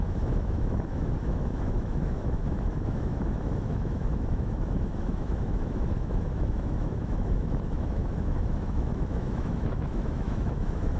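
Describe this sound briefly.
Steady road and wind noise of a car driving down a mountain road, an even hiss heaviest in the low end with no distinct engine note or other events.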